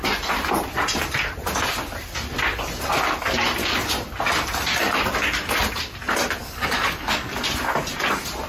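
Footsteps crunching on loose gravel and stones, an uneven series of short crunches about every half second, with a low steady rumble underneath.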